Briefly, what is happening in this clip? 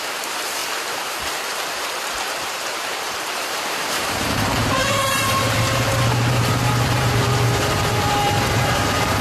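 Heavy rain falling steadily with a hiss.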